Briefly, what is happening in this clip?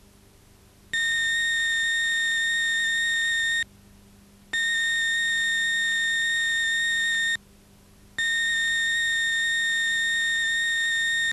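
Broadcast close-down tone from a television station's end-of-programme card.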